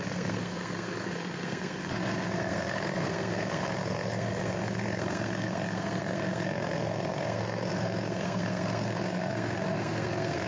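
Electric hand mixer running steadily, its beaters whisking cake batter in a stainless steel bowl. About two seconds in its sound steps up, louder and higher, and then holds.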